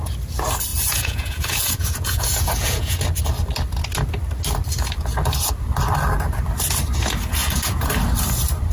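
Origami paper being folded and creased by hand: faint rustling and crinkling with many short, sharp crackles as the fold is pressed flat, over a steady low hum.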